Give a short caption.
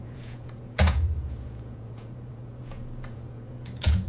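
Sparse typing on a computer keyboard: scattered light key clicks and about six heavier keystrokes with a low thump, at irregular intervals, over a steady low hum.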